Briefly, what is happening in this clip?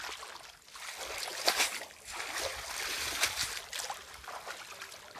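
Shallow muddy water splashing and trickling, with irregular sharp little splashes and sloshes.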